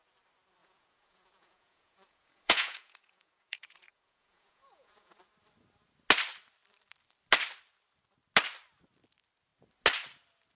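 Five single shots from a GSG-5 .22 rimfire semi-automatic rifle: one about two and a half seconds in, then after a pause four more roughly a second apart, each a sharp crack with a short tail. Insects buzz faintly between the shots.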